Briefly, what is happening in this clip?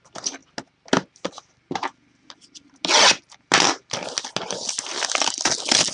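Cardboard trading-card boxes being handled.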